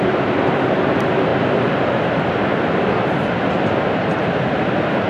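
Steady, unbroken rushing of Niagara Falls: a thick wash of falling water with no rhythm or change.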